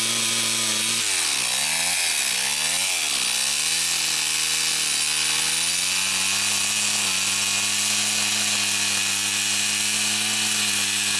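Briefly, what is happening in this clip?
STIHL MS 260 two-stroke chainsaw running under load while cutting through a log, its engine pitch rising and falling in waves as the chain bites.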